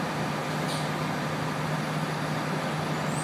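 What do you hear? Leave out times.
Steady engine drone of a nearby idling bus, with a freight train of tank cars rolling past in the distance.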